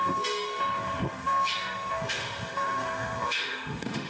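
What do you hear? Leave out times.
Church bells being rung.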